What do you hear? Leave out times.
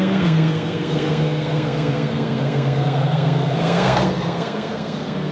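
Race cars' engines at high revs as cars pass on the circuit, several engine notes overlapping and stepping up and down in pitch.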